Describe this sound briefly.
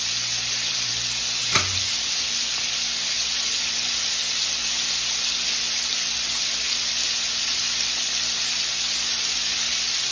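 Battered redfish pieces frying in a skillet of hot oil: a steady sizzle.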